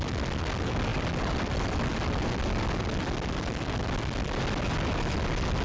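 A car's engine and wind noise heard inside the cabin as the car is driven at speed on a race track. The sound is steady and overloads the recording, so it comes out as a loud, distorted rush.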